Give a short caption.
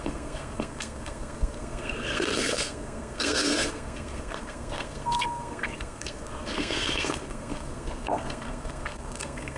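Close-miked chewing with many small wet clicks.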